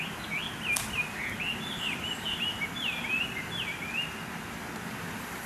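A songbird singing a quick run of short, sliding chirps for about four seconds over steady outdoor background noise, with a sharp click about a second in.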